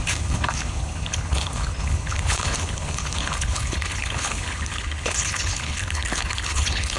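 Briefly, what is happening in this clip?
Shallow spring water trickling steadily over a dirt path, with irregular sharp clicks scattered through it.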